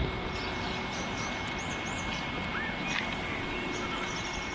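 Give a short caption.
Outdoor park ambience.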